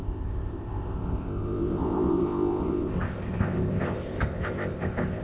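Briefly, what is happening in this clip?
Heavy military vehicle diesel engines running under load with a steady whine. The sound changes abruptly several times where the clips are cut together.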